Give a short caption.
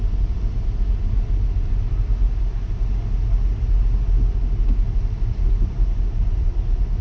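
Steady low rumble of a car driving along beach sand, heard from inside the moving car.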